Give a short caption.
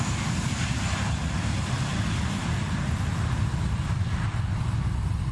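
Jet airliner engines running close by at idle.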